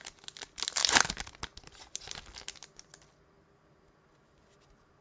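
Foil wrapper of a hockey trading-card pack being torn open and crinkled: a dense run of crackling and tearing, loudest about a second in, that stops a little past three seconds.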